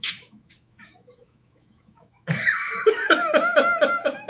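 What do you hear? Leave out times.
A man's nervous laughter. It starts as a few short breathy laughs hissed through the teeth.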